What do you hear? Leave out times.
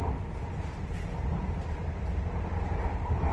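Chinese-built MTR Tuen Ma Line electric train heard from inside the passenger car while running at speed.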